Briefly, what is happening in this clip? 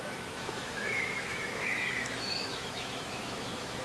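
Songbirds chirping and calling faintly over a steady outdoor hiss.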